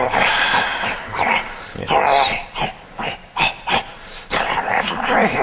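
A person imitating a dog at play with a tennis ball: a run of short, irregular dog-like growls and grunts.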